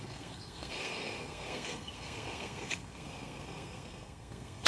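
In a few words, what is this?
outdoor ambience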